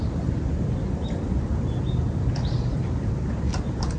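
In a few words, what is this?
bird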